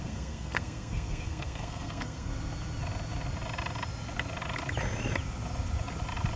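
Radio-controlled scale model Twin Otter flying high overhead: a faint, steady motor drone under a low rumble, with a few light clicks.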